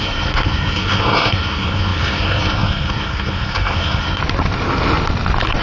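Large bonfire burning, with scattered sharp crackles and pops over a steady low rush, a cluster of louder pops near the end.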